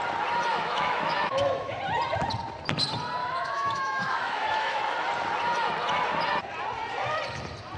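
A basketball bouncing on a hardwood court as it is dribbled, with sneakers squeaking and players' voices in the arena.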